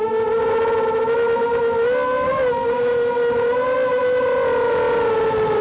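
Emax RS2205 brushless motors of a QAV210 FPV racing quadcopter on a 3S battery, a loud steady whine whose pitch rises and falls slightly as the throttle changes in flight.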